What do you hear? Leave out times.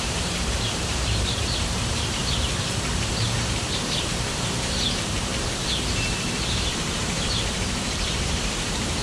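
Small birds chirping over and over, with a few short whistled notes mixed in, over a steady hiss.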